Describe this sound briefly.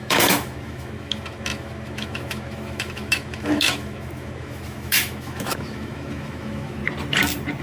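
Scattered metallic clicks and clinks of a Honda Super Cub C50's clutch springs and clutch assembly being handled and pulled off by hand, some in quick clusters, over a low steady hum.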